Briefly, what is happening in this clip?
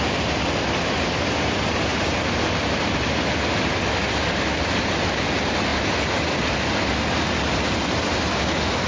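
Rushing water of a stream cascading over rock slabs, a steady, even hiss.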